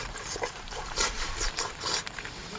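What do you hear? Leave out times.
Potatoes, cheese and shrimp sizzling in a small pan over the fire.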